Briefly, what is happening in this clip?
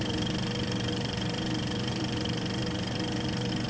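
Steady mechanical whir with a low hum and a high whine.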